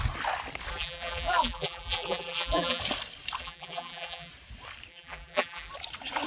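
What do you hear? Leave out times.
Hands splashing and sloshing in shallow, weedy floodwater while grabbing at a catfish, with repeated uneven splashes and trickles of water.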